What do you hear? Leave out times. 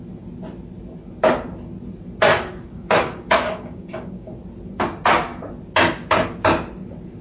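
Cooking utensil knocking against a pan while a meat mixture is stirred.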